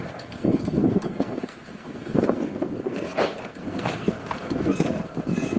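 Narrow-gauge 2-6-2T steam tank locomotive No. 7 moving slowly at close range: uneven chuffs, metallic clanks from the running gear, and hissing steam.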